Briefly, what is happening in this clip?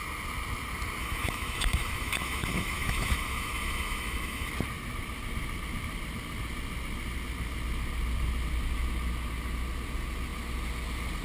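Vehicle driving through a flooded gravel road, with a steady engine hum and water washing around the tyres, heard from a hood-mounted camera.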